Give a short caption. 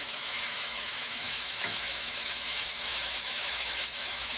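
Cubed ham and roasted chicken frying in melted butter in a pan, a steady sizzle, with a few light clicks from a utensil stirring against the pan.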